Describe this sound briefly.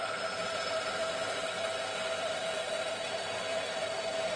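Makita LB1200F band saw running at a steady whine, its blade ripping a wooden board fed slowly along the fence.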